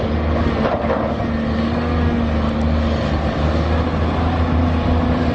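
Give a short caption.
Cat 330D crawler excavator's C9 diesel engine running under hydraulic load through a dig, swing and dump cycle, its note dipping and rising as it works.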